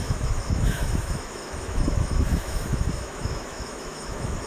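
A steady, high-pitched insect-like chirring in the background, with an irregular low rumble underneath.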